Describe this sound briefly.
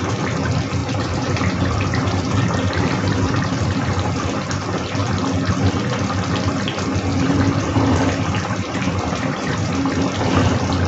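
Chicken curry gravy simmering in a kadai, a steady low bubbling hiss with fine crackles.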